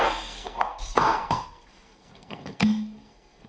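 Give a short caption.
A whiskey bottle and a tasting glass handled on a bar top.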